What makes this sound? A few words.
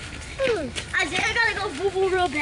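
child voice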